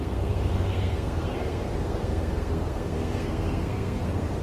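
Several faint, short, high bird chirps scattered over a steady low rumble.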